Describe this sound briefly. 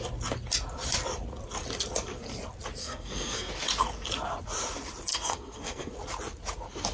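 Close-miked eating: two people chewing and biting, with crunching of raw shredded cabbage.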